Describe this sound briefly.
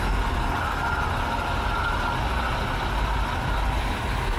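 Heavy diesel trucks running, a steady deep rumble with a noisy wash over it.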